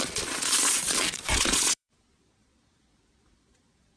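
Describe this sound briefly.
Hands pressing and stretching slime.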